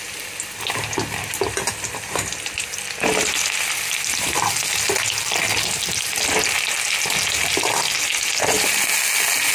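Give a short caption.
Sliced pointed gourd (parwal) frying in hot mustard oil in a kadai, sizzling and crackling.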